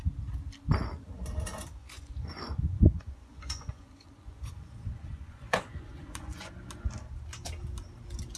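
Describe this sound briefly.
Rattling, clicks and knocks of a home-made hand-truck vacuum slab lifter as it is wheeled over a paving slab and its suction pad is set down.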